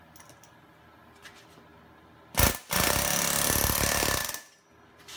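Pneumatic air hammer with a valve guide driver hammering a new valve guide into an aluminum Subaru EJ25 SOHC cylinder head. About two and a half seconds in there is a brief blip, then a loud stretch of rapid hammering lasting just under two seconds that stops abruptly.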